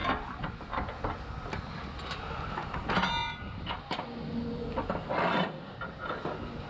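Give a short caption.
Heavy vehicle rumbling.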